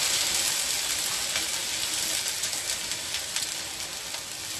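Broccoli and garlic sizzling in hot oil in a stainless steel wok, a steady frying hiss with a few faint ticks.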